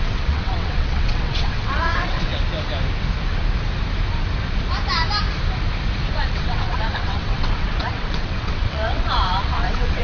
In college, Children are learning to climb a tree
Zhongzheng District, Taipei City, Taiwan, 4 March, ~15:00